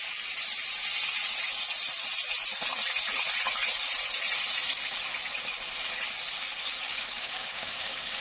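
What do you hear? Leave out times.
Pieces of rohu fish frying in hot oil in a kadai: a steady, loud sizzle.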